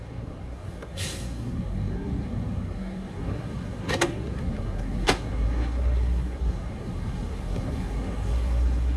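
Gloved hands handling parts on top of a BMW N54 engine: a few sharp clicks and taps (one just after the start, a quick double click about halfway, another a second later) and a brief rustle, over a low rumble that swells in the second half.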